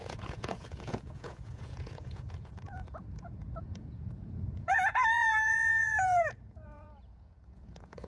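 Wyandotte rooster crowing once, about four and a half seconds in: a single loud crow of about a second and a half that drops in pitch at the end. Short rustles and clicks come before it, and a few soft clucks follow.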